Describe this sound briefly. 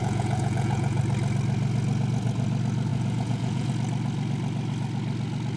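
Cessna T206H Turbo Stationair's turbocharged six-cylinder piston engine and propeller running at low taxi power, a steady low drone.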